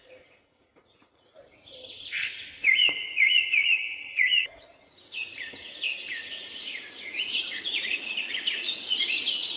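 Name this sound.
birds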